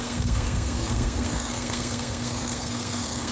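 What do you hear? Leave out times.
Water running steadily from a garden hose, an even hiss.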